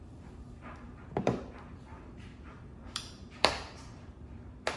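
Glass candle jars being handled and set down: a few sharp knocks and clicks, the loudest about three and a half seconds in.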